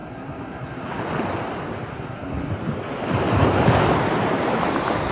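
Sea waves washing in with wind, a steady rushing noise that fades in from silence and swells twice.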